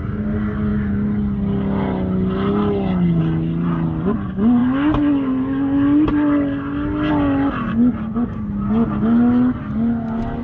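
A 4x4's engine running close by, its pitch stepping up about four seconds in as it revs higher and then holding with small dips and rises. Two sharp clicks come a little after five and six seconds.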